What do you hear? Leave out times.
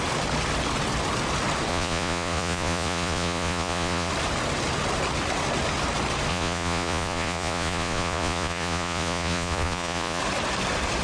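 Steady rushing, splashing water on a pool's surface, with a few brief faint knocks.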